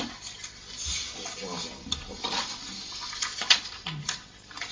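Sheets of paper rustling and being shuffled on a desk, with scattered light knocks and clicks. The sharpest knock comes a little after three and a half seconds in.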